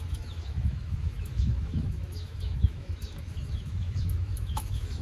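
Small birds chirping repeatedly, short falling notes, over a steady low rumble, with one sharp click about four and a half seconds in.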